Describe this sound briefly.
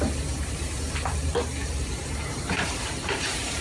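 Onions and bell pepper sizzling in oil and flour in a frying pan while a spoon stirs and scrapes them.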